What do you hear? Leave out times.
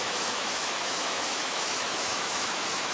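Steady rushing of a waterfall, an even loud hiss of falling water.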